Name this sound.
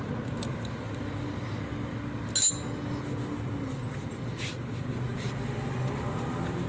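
traffic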